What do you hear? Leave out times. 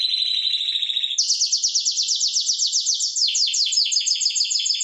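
Spanish Timbrado canary singing.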